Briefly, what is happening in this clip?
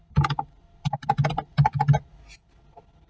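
Computer keyboard being typed on in short bursts of a few keystrokes, each a sharp click with a dull thud.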